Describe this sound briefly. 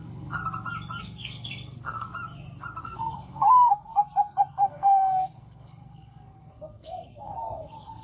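Zebra dove (perkutut) cooing.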